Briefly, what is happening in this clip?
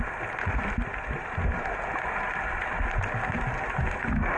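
Water sloshing and gurgling around a submerged camera housing, muffled.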